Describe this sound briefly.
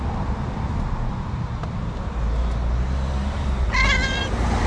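A cat meowing several times in drawn-out calls, the last with a wavering pitch, over a steady low rumble.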